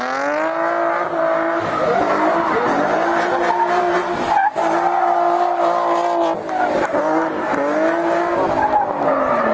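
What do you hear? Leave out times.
Nissan 350Z drift car's engine revving hard, its pitch climbing and dropping again and again as the throttle is worked through the slides, with the rear tyres spinning and squealing on the asphalt.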